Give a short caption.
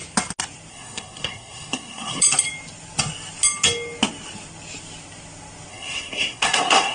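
Chopped vegetables sliding off a plastic tray and dropping into a glass bowl, with scattered clicks and knocks of the tray against the bowl's rim.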